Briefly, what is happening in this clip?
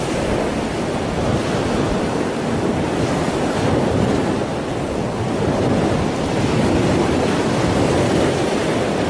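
Ocean surf.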